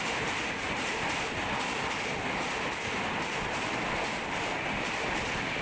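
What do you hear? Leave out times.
An express passenger train's coaches rushing past at speed, a steady loud rush with the regular clatter of wheels over rail joints.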